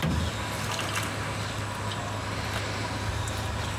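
One sharp metallic knock as a stovetop kettle is handled, over a steady low machine hum.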